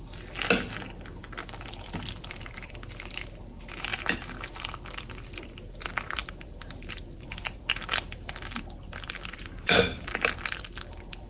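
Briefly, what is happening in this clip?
Metal spoon digging into baked macaroni and cheese: soft sticky squelching of the cheesy pasta, with four sharp clinks of the spoon against the ceramic baking dish.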